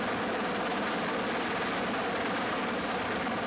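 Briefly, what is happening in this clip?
Sikorsky S-64 Skycrane heavy-lift helicopter flying overhead with a shipping container slung beneath it on a long line: loud, steady rotor and turbine noise with a thin high whine, unchanging throughout.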